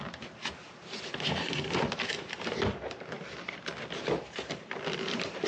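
A boat's bow cover plate, with a fish finder still mounted in it, being worked loose and slid out of its deck opening by hand: scattered knocks and clicks with scraping and rustling in between.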